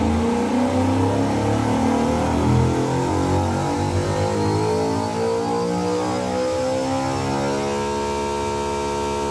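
Spintron valvetrain test rig spinning a Gen V LT V8 engine with a hydraulic roller valvetrain, driven by the rig rather than firing. The pitch climbs steadily as the RPM sweeps up, with a thin high whine rising above it, and then holds steady at high speed about seven and a half seconds in.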